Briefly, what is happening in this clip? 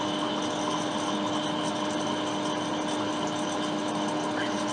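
A small electric blower motor on a microsoldering bench, running steadily with a constant hum under an even whir.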